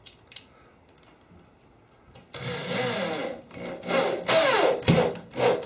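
Corded electric drill driving a drywall screw through drywall into a wooden stud. It comes in several short bursts starting about two seconds in, the motor's pitch rising and falling as the screw bites. The drill has no depth-setting clutch, and the screw is sunk deep enough to break the drywall's paper face.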